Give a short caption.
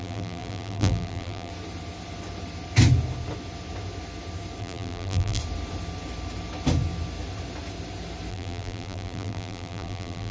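Tower crane cab noise.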